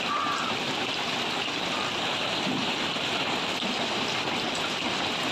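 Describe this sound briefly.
Steady rain falling on trees and foliage, an even hiss, with a couple of sharper single taps.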